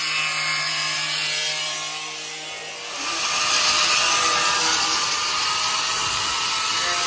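Handheld angle grinder running on a motorcycle's rear body panel, a steady motor whine at first. From about three seconds in it gives way to a harsher, hissier grinding noise.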